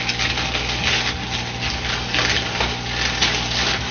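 White wrapping paper rustling and crinkling as a small Beyblade part is unwrapped by hand, with faint small clicks of handling.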